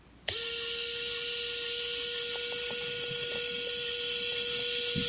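Small geared electric motor in a red Lego-compatible housing running, turning its gear with a steady whine. It starts abruptly about half a second in and stops just before the end, its pitch dropping briefly as it winds down.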